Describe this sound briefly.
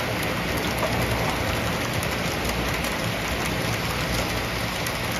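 HO-scale model trains running on the layout's track: a steady rolling whir with faint, scattered ticking of wheels over the rail joints.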